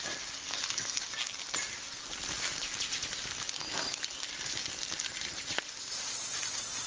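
Campfire crackling, with many short irregular pops and clicks over a steady hiss.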